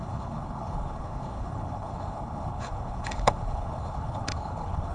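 A chickadee tapping its beak against a mirror, fighting its own reflection: about six sharp, irregular taps in the second half, the loudest just past the middle, over a steady low background rumble.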